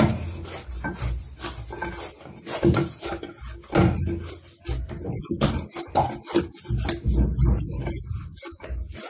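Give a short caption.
Hands kneading soft meloui dough in a glazed terracotta dish: irregular rubbing and scraping of palms and dough against the clay, with dull knocks as the dough is pushed and turned.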